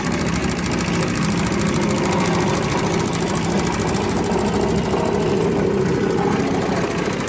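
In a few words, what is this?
road roller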